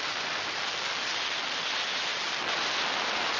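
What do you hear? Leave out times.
Steady wind rush over the camera microphone on a motorcycle at freeway speed, a hiss like heavy rain.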